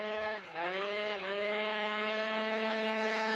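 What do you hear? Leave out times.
Tuned two-stroke scooter engine, a Piaggio NRG with a Stage6 70 cc kit, revving hard under throttle and held high for long stretches, with several short dips in revs as the throttle is eased and opened again.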